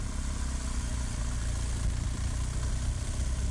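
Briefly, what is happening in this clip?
Off-road motorcycle engine running steadily while riding along a rough dirt and grass track, heard close from the rider's own bike, with a steady rush of noise over it.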